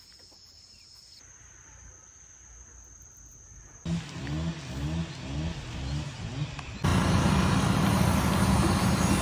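A motor vehicle's engine starts loud about three and a half seconds in and revs up and down in short rises. From about six and a half seconds in it runs steadily and louder with a low hum. Before that there is only a faint steady high tone.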